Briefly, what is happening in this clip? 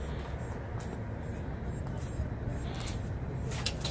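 Steady low outdoor rumble.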